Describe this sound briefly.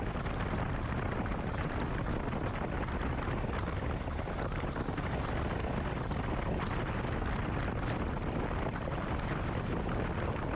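Steady rush of wind buffeting the microphone of a camera on a moving motorcycle, with the KTM 1190 Adventure's V-twin engine and tyre noise running underneath at a constant riding speed.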